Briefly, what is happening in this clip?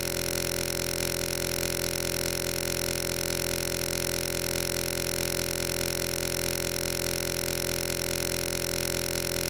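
A loud, steady buzzing drone that does not change at all in pitch or level.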